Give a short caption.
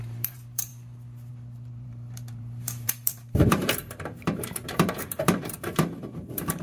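Klein mini ratchet clicking in quick, rapid strokes as it backs out the mounting screw of a gas furnace's flame sensor.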